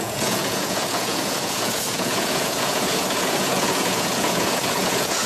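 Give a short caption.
Baker's Pacers horse-racing slot machine mechanism running. It opens with rapid, even ticking from the contact wiper disc stepping round.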